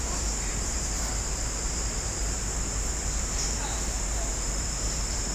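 Steady background noise with no speech: a low hum under a continuous high-pitched whine or trill.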